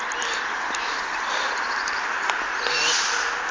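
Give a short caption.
Birds calling now and then over a steady outdoor hiss.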